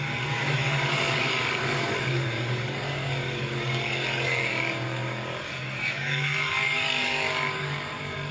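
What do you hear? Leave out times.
Stock car engines running laps on a short oval. The sound swells loudly as cars come by and fades as they go round the far end, several times over, with the pitch gliding as each car passes.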